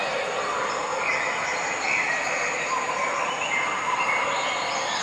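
Steady outdoor background noise with faint high chirping.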